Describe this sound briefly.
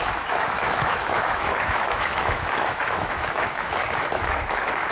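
An audience applauding.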